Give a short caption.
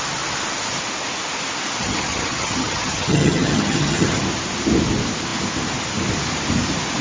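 Heavy rain falling steadily on a tin roof.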